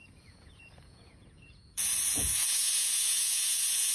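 Pressure cooker whistle: about two seconds in, steam starts hissing loudly and steadily out from under the pressure weight. This is the cooker releasing pressure, one of the whistles counted to time the cooking.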